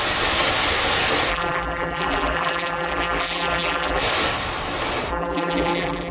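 Sunrise Fireworks Wonder Series ground fountain (anar) burning, a steady hiss of spraying sparks. It weakens near the end as the fountain burns out.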